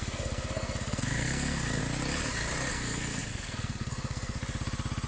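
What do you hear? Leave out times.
Dirt bike engine running, its pitch rising and falling again and again as the throttle is worked.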